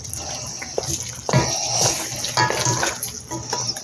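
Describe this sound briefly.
Serving ladle spooning curry and gravy from a pot onto a china plate: a few faint knocks and clinks of the ladle on pot and plate.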